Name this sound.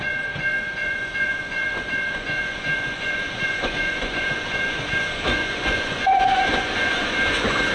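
steam locomotive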